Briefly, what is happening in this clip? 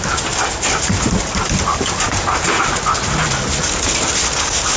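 A pack of sled dogs panting and moving about, with many scattered clicks and scuffs.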